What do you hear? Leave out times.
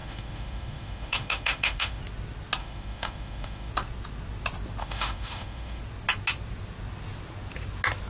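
A thin metal pick scraping and clicking against a pressed eyeshadow pan in a plastic compact, giving scattered sharp ticks.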